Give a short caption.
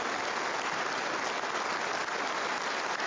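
Large audience applauding steadily.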